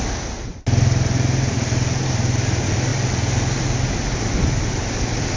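A short rush of river water and wind, then, after a sudden cut, a Husqvarna TR650 Terra's single-cylinder engine running steadily as the motorcycle rides a gravel track.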